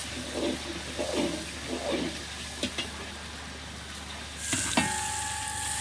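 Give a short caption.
Butter and minced garlic sizzling in a hot kazan, with a wooden spoon stirring and knocking against the pot.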